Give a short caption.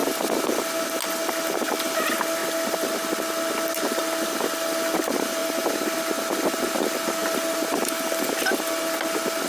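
A steady hum with scattered sharp knocks and taps of a wooden block, a paper template and a marker being handled on a workbench.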